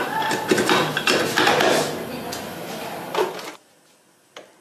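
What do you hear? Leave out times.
Metal clinks and knocks of a 70cc motorcycle engine's aluminium crankcase halves being handled and fitted together, over steady workshop noise.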